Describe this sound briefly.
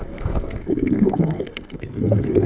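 Underwater sound picked up by a submerged camera.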